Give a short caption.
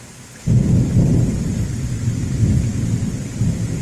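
Thunder.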